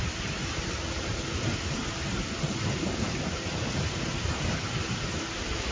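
Torrential rain pouring down in a thunderstorm, with strong wind gusts and a low, uneven rumble of thunder underneath.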